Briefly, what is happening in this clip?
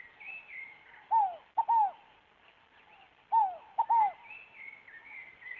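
Scaled dove (rolinha fogo-apagou) cooing.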